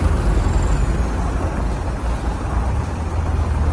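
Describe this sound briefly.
Street traffic dominated by the steady low rumble of a truck engine.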